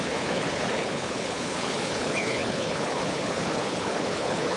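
Ocean surf breaking and washing in the shallows: a steady rushing noise.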